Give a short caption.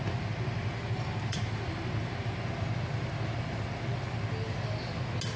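A steady low hum over a simmering pot of short rib stew.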